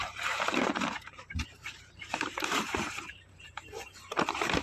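Kraft paper bag rustling and crinkling as it is pulled down over a female date palm flower cluster, in irregular bursts that grow louder near the end.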